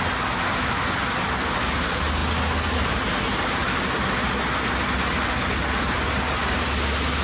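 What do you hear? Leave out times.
Rainwater runoff cascading down a rock face as a waterfall and splashing onto the roadside: a steady rushing of water.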